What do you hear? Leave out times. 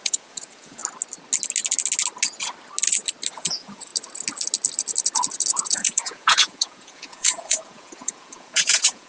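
Irregular clicks, taps, rattles and scrapes of plastic switch-board parts being handled as a 5-pin and a 2-pin socket are fitted into a PVC modular board.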